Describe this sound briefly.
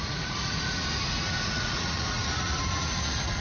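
Jet engine spooling up.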